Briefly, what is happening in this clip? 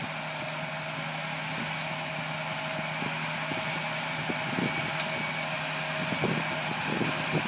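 John Deere 8245R tractor's diesel engine running steadily under load while it pulls a Stoltzfus RC-1516 lime spreader that is spreading ag lime. The sound grows gradually louder as the machine comes closer.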